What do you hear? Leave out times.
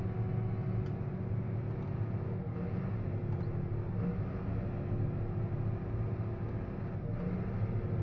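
John Deere tractor's engine running steadily under load, heard from inside the closed cab, with a steady whine over the drone.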